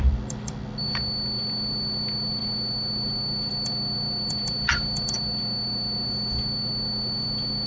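Scattered computer keyboard and mouse clicks, a few light ones and one sharp louder click about four and a half seconds in, over a steady electrical hum and a faint high whine.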